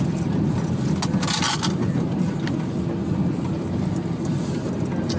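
Car moving in city traffic: a steady low rumble of engines and tyres, with a short jingling clatter about one and a half seconds in.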